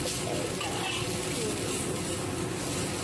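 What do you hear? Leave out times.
Noodles sizzling in a hot wok while a metal spatula stirs and scrapes them around the pan, with a few clicks of metal on metal.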